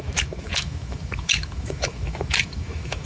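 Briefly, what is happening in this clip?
A person chewing a piece of Hubba Bubba bubble gum close to the microphone.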